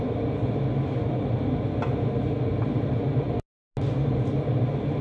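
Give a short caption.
Steady low hum and rumble of a kitchen while a pancake cooks in a frying pan on a gas burner.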